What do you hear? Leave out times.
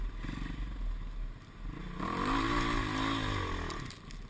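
Dirt bike engine revving up and falling back again and again as it rides a rough trail, with clatter and rattling from the bike over bumps.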